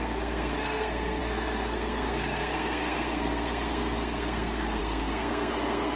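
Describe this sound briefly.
Wheeled mini excavator's diesel engine running steadily while it digs.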